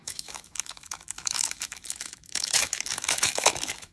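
Foil wrapper of a 1993 Donruss baseball card pack being torn open and crinkled by hand, a dense crackling that is loudest through the middle and later part.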